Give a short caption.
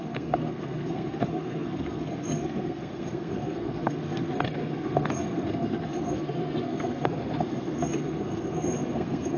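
Bicycle rolling along a paved path: steady tyre and wind noise with scattered clicks and rattles.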